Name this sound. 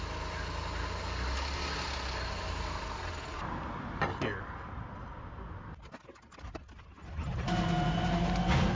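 car engine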